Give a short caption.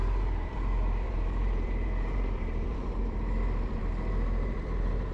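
Farm tractor engine running steadily at work, with a faint steady whine over the low rumble.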